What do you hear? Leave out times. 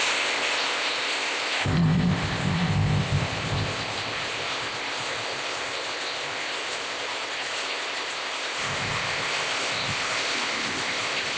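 Steady, even hiss like falling rain.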